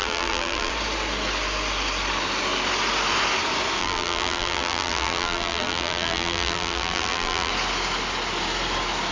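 A heavy road vehicle's engine running as it rolls slowly past close by, with a steady low drone and tyre and road noise.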